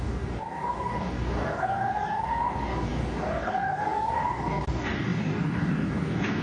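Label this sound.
siren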